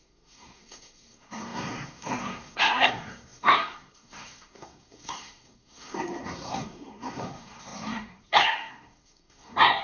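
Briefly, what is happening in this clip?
A dog barking: about a dozen short, sharp barks spread across the stretch, several coming two close together.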